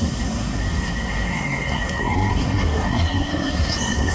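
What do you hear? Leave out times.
CAF Urbos tram running on rails with a steady low rumble.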